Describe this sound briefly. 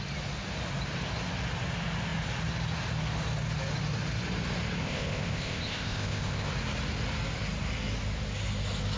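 A motor vehicle's engine running nearby.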